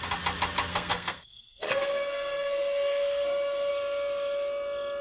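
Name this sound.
electric motor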